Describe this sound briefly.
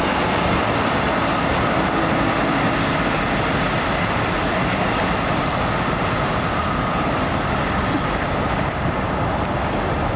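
Electric commuter trains running past, with steady wheel-and-rail noise and some clickety-clack.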